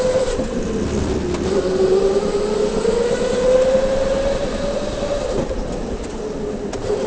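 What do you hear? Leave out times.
Electric go-kart motor whining, its pitch dipping and climbing again several times as the kart slows for corners and speeds up out of them, over a rush of tyre and chassis noise.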